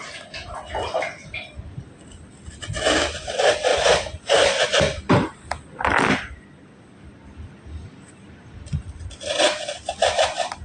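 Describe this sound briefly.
Beaded artificial flower stems being handled and pushed down into a plastic pot: crunching, scraping bursts that come in several spells with quiet pauses between.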